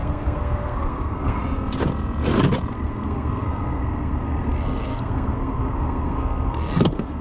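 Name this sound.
engine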